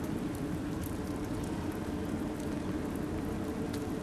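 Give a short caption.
Steady rain with scattered drops ticking, over a steady low hum.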